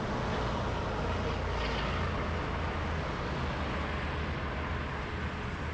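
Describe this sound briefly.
Steady noise of heavy road traffic on a busy highway, heard from a moving bicycle, with a strong continuous low rumble.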